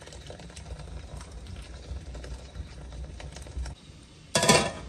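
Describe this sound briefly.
Metal lid set down on a metal cooking pot.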